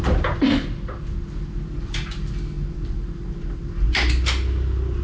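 A few scattered knocks and clicks, the loudest about half a second in and a pair of sharp clicks near the end, over a steady low hum.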